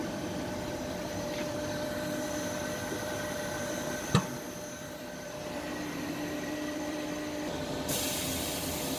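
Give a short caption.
Francis Shaw K1 Intermix rubber mixer running empty on a dry test: a steady machine hum with two held tones.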